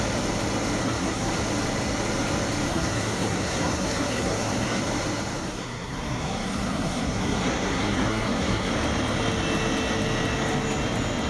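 Claas Lexion combine harvester at work in corn, its engine and threshing machinery making a steady loud drone that dips briefly about halfway through.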